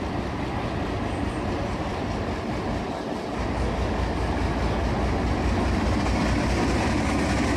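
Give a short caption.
Alco diesel locomotive 4490 pulling out under power, its engine rumble growing steadily louder as it approaches and passes, with the wheels of the following carriages rolling over the track.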